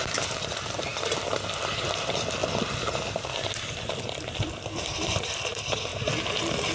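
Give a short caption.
Wooden stick stirring and pressing thick ragi (finger millet) porridge in an aluminium pot, with a steady sizzling hiss. Scattered sharp clicks and knocks run through it.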